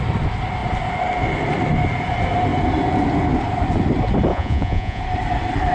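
GVB articulated tram rolling past close by on its rails, a steady rumble with a high whine held over it.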